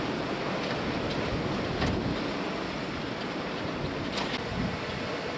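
Strong storm wind in a blizzard: a steady rushing noise with a gusty low rumble from the wind buffeting the microphone, and a few faint ticks.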